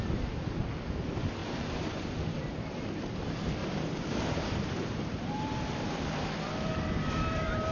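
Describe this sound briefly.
Surf and wind on the microphone, with a boat engine droning under it as a pontoon boat runs through choppy inlet water.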